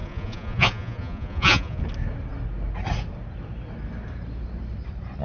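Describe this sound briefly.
Dog barking.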